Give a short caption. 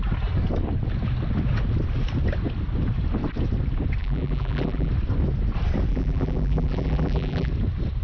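Steady, loud wind buffeting the microphone on a small open boat at sea, with waves lapping against the hull.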